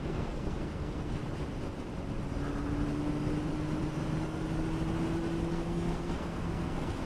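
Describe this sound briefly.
Kawasaki Z900's inline-four engine with an aftermarket performance exhaust, running hard at high road speed under heavy wind rush on the microphone. The engine note holds steady and climbs slowly.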